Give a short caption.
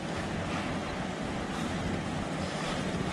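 Steady low background noise of the shop and car cabin, with a few faint taps of laptop keys.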